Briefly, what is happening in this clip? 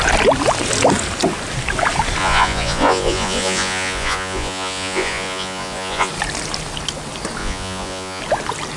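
Wooden canoe paddle strokes dipping and pulling through calm water, with scattered drips and light splashes.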